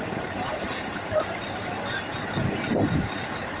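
Steady outdoor background noise with faint, brief voices about a second and a half and three seconds in.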